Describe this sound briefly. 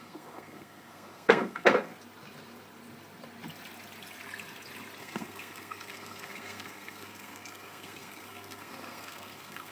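Water trickling and dripping through a reef aquarium's refugium and sump plumbing, a quiet steady flow with many small drip ticks.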